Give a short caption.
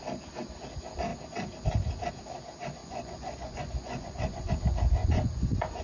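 Small hand plane shaving the arch of a wooden violin plate in short repeated rasping strokes, smoothing out high spots.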